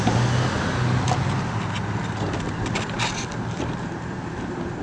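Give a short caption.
Electric mobility scooter driving over a rough grass-and-gravel road shoulder: a steady low motor hum with tyre noise and a few clicks and rattles from bumps.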